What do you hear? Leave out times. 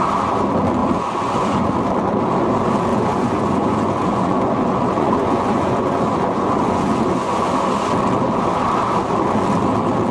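Steady rush of wind over the microphone of a camera mounted on a radio-controlled sailplane in flight, muffled and dull.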